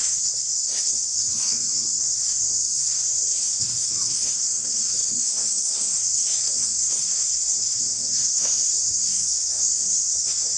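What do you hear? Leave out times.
Steady, high-pitched insect chorus that runs on unbroken, with faint scattered ticks beneath it.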